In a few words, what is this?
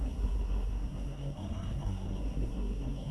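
diesel locomotive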